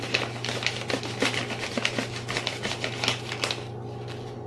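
Plastic bag of sweetened shredded coconut crinkling and rustling as a measuring cup scoops through it: a run of small crackles that dies away about three and a half seconds in.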